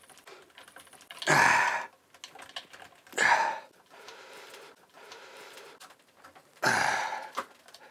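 A person breathing out hard three times, each a short loud huff of air, with faint small clicks of the puzzle being handled in between.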